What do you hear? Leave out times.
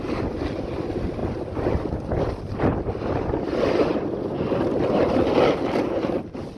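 Wind rushing over the camera microphone during a fast downhill ride, mixed with the hiss and scrape of sliding on packed snow, swelling and easing with the turns.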